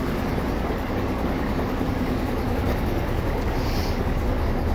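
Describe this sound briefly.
MAN 19.464 tanker truck's straight-six diesel engine idling steadily.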